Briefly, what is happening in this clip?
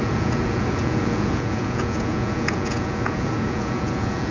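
Steady low background rumble.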